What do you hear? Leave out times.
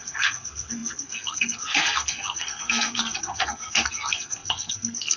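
A dog eating from a stainless steel bowl: irregular soft clicks and knocks of its mouth against the metal bowl as it chews and picks up food, with a few sharper knocks. A faint steady high whine sits in the background.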